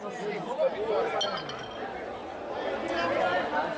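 Pool balls clicking: the cue tip striking the cue ball and balls knocking together on a sinuca table, a few sharp clicks, over steady crowd chatter.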